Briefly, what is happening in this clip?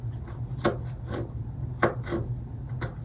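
Kitchen knife dicing a jalapeño pepper on a cutting board.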